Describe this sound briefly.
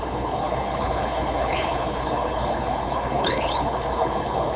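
Steady low hum of a hair salon's room tone.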